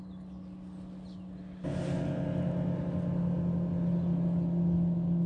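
Boat's outboard motor running at a steady pitch, turning louder and fuller about one and a half seconds in, then cutting off suddenly near the end.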